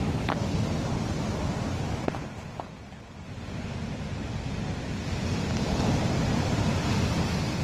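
Heavy ocean surf: big waves breaking and white water rushing up the shore in a steady roar that drops away briefly about two to three seconds in and builds again. Near the end a man calls out a drawn-out "What?"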